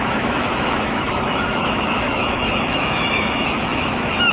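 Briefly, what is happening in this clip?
Steady hum of idling double-decker buses and street traffic.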